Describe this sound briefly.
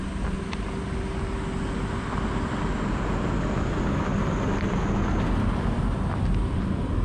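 Outdoor street ambience picked up by a wearable camera while walking: a low rumble of wind on the microphone, a faint steady engine-like hum from an unseen vehicle, and a few scattered clicks.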